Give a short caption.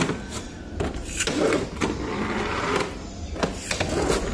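Battery-powered Thomas toy engine running on a plastic toy track: a steady small-motor whirr with irregular clicks and knocks from the wheels and track.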